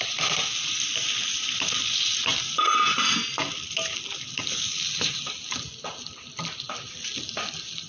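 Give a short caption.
Shrimp, Chinese sausage and diced vegetables sizzling in a steel wok as a wooden spatula stirs and scrapes them.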